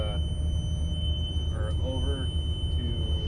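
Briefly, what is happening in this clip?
New Holland TR88 combine running, heard as a steady low drone inside the cab.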